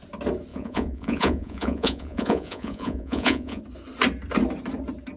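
Metal fan assembly of a Worcester Greenstar Junior boiler being worked into position on the burner, giving an irregular run of clicks, knocks and scrapes.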